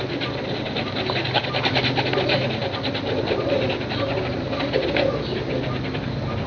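A paintbrush scrubbing and dabbing thick, clumped paint onto the painting in quick short strokes, making a rapid scratchy ticking. A dove coos faintly in the background.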